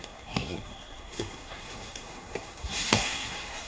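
Hard plastic rubbing and knocking as a Dumborc FPV display screen is slid onto its mounting bracket on a pistol-grip RC transmitter, with the loudest knock about three seconds in.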